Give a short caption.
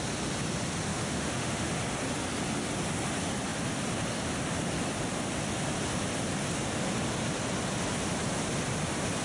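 A waterfall in heavy flow, its water rushing steadily.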